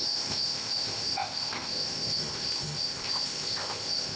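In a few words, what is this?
insect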